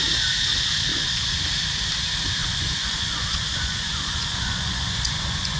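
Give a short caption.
Steady, high-pitched chorus of forest insects droning without a break, with a low rumble underneath.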